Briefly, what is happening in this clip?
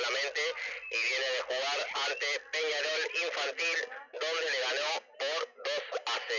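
Speech only: a male commentator talking steadily in Spanish, in a radio-broadcast style.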